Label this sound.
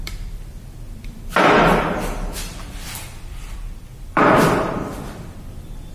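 glass beaker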